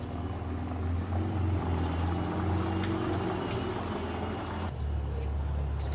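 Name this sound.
car engine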